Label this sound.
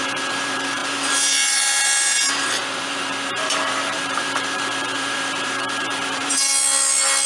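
table saw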